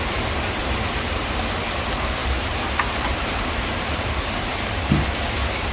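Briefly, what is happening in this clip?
Steady rain falling in a thunderstorm downpour, an even hiss.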